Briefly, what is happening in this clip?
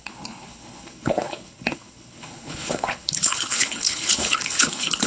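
Close-miked gulping and slurping of milky beef-bone noodle broth drunk straight from a ceramic bowl, taken in a few separate draughts.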